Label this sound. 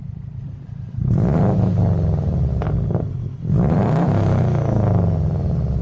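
car engine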